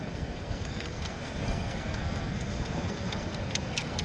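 Stainless steel beach sand scoop being shaken to sift sand out through its holes, with scattered light clicks and rattles as grit and the target move in the basket, more of them near the end. Steady wind rumble on the microphone underneath.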